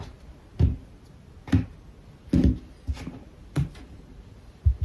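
Soft taps and clicks of a deck of cards being handled and knocked against the tabletop, about six in all and irregularly spaced, with near silence between them.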